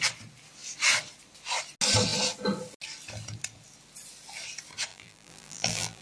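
Hands kneading a crumbly cocoa dough in a stainless steel bowl: faint, irregular squishing and rubbing as the dough is pressed and gathered into a ball.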